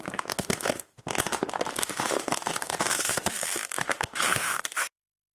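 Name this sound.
crumpling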